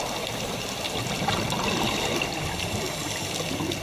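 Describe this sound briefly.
Underwater water noise picked up by a camera's microphone inside its housing: a steady, muffled wash of water sound.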